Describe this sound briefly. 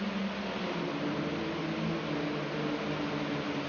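John Deere Super Farm pulling tractor's turbocharged diesel engine running hard under full load as it drags the weight-transfer sled down the track, building slowly in loudness through the pull.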